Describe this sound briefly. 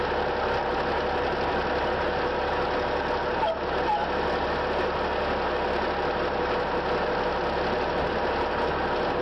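Rear-load garbage truck's diesel engine running steadily as the truck reverses, heard from inside the cab, with a steady high tone over the engine noise.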